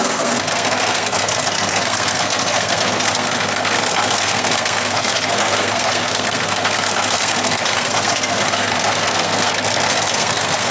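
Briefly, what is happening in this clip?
Tractor engine running steadily under load, driving an AFT 100 trencher's digging chain as it cuts a trench through soil.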